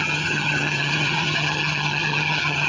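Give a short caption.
Mahindra 475 DI tractor's 42 HP diesel engine running steadily under load, pulling a 7-foot rotavator through the soil in first low gear. The engine note holds even, without bogging down.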